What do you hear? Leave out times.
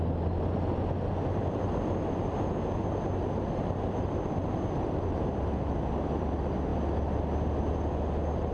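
A car driving along a winding road: the engine running under steady heavy wind and road noise on an outside-mounted camera.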